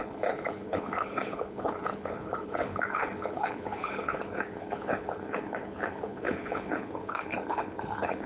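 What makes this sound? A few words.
cat claws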